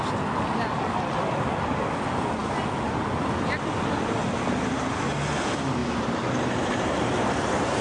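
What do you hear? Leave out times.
City street traffic with cars passing.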